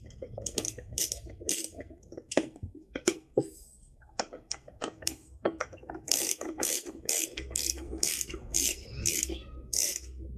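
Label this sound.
screwdriver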